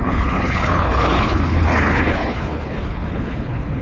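Outdoor wind and road noise: a steady low rumble with wind on the microphone, swelling briefly about one to two seconds in as if a vehicle passes.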